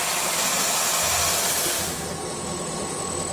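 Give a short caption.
CNC mill running.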